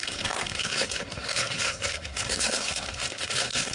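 Cardboard door of a chocolate advent calendar being pried and torn open with the fingers: scratchy crinkling of card, with two sharper clicks in the first second.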